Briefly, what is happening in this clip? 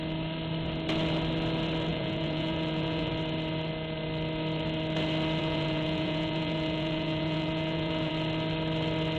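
The motor and propeller of a Versa RC model plane, heard from a camera on board, running steadily at one pitch.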